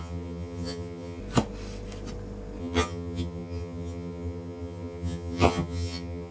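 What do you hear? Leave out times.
Kitchen knife slicing vegetables on a wooden cutting board.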